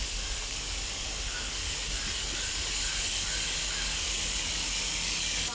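Steady outdoor background hiss with a low rumble, with a few faint short chirps around the middle and a brief brighter rush of noise near the end.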